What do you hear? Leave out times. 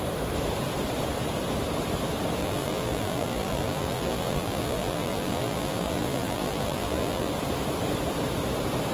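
Waterfall and stream rushing over rock ledges: a steady, even roar of water.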